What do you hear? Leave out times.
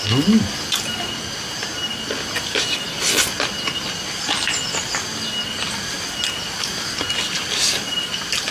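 Close-up chewing and crunching of raw vegetables and leaves, crisp crunches scattered irregularly throughout.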